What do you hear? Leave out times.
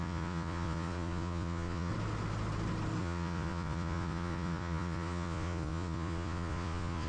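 Heavy farm machinery's diesel engine running steadily at a constant pitch.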